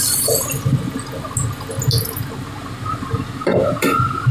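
Hot water being poured into a frying pan of soya chunk and potato curry, the pour tailing off within the first second. After that it is quiet, with a few light clicks and two sharp knocks near the end.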